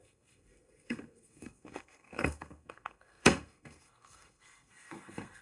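Knocks and rustles of paper and a hand-held phone being handled, with a sharp knock about three and a half seconds in as the picture jolts.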